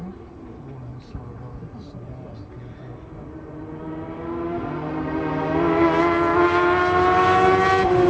West Kingsdown, UK - World Superbikes 2002 ... Sidecar Qual ...
World Superbikes ... Sidecar Qual ... one point stereo to minidisk ... date correct ... time possibly not ...
West Kingsdown, Longfield, UK, 27 July 2002